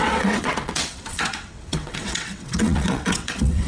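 A USB cable being pulled and threaded through a 3D-printed plastic scanner base, with irregular light clicks, taps and rustles of cable and plastic being handled.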